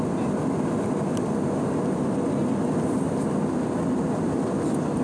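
Steady, loud drone of a jet airliner in flight, heard from inside the passenger cabin: the engines and the rush of air along the fuselage blending into one even, low roar.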